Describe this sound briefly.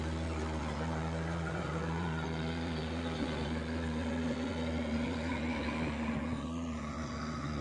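DC-105 rice combine harvester working through a standing rice crop: its diesel engine and cutting and threshing gear running at steady working speed, a constant low drone with a noisy mechanical clatter over it.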